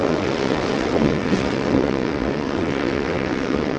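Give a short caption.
Distant fireworks salute: a continuous rolling rumble of overlapping booms, with several sharper bangs standing out.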